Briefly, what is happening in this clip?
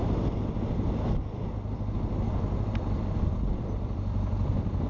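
Wind rushing over the microphone of a BMW R1200 GS Adventure motorcycle under way, with its boxer-twin engine running underneath.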